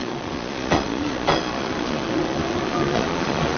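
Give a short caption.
JR West Series 113 (5700 subseries) electric train, resistance-controlled with MT54 traction motors, pulling out and accelerating past.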